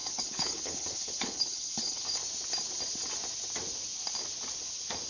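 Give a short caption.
Light knocks and clicks of a metal rod being worked through a PVC pipe by hand, over a steady high hiss with a faint, repeated high chirp.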